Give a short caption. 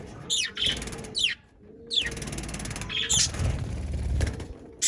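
Budgerigars squawking and chirping in quick, harsh bursts as they fight, with wing flapping in the scuffles.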